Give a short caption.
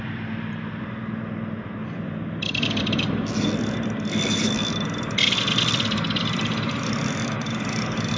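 Water splashing as a hooked yellow bass is fought on rod and line and lifted from the lake, over a low steady hum.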